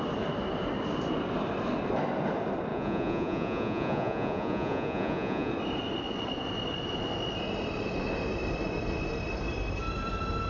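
Subway trains moving through an underground station: a steady rumble of wheels on track, with high steady wheel squeal. In the second half several squeal tones sound at once.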